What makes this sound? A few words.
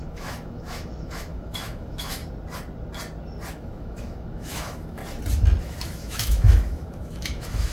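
pet brush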